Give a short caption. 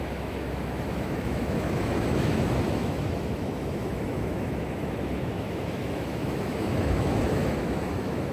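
Mediterranean Sea surf breaking and washing onto a beach.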